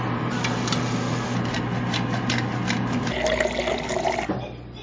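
A steady rushing hiss. About three seconds in it gives way to water from a refrigerator door dispenser running into a glass for about a second, over a low hum.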